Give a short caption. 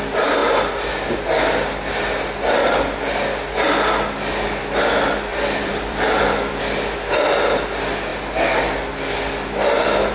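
A man breathing hard and fast, out of breath from a set of burpees.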